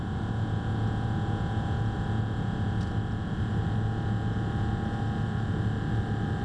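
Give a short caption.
Cabin noise of a Boeing 777-300ER climbing out after takeoff, heard beside its GE90-115B engine: a steady roar with a deep rumble and several steady whining tones from the engine.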